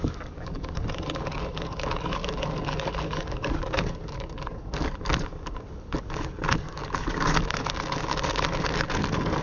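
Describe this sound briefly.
Scooter rolling along, its steady running noise broken by a dense run of sharp clicks and rattles.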